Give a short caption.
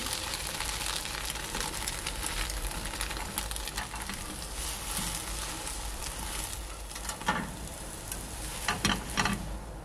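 Beaten egg for a Korean rolled omelette (gyeran-mari) sizzling in a nonstick frying pan as it is rolled over with spatulas.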